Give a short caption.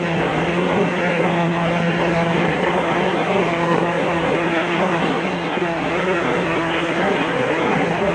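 Heavy-duty tow truck's diesel engine running steadily to power its crane boom as the wrecked car is hoisted on straps, a constant low drone with no let-up.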